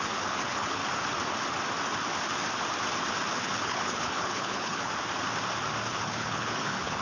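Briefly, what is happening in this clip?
Heavy typhoon rain pouring steadily onto wet pavement and a petrol-station canopy.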